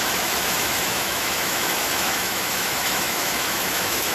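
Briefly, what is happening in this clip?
Heavy rain pouring steadily onto the street and parked cars, a dense even hiss.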